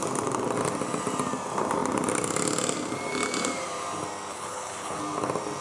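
Kenwood kMix electric hand mixer running on a slow speed, its twin beaters whisking thick cake batter in a glass bowl; the motor runs steadily, easing slightly about three and a half seconds in.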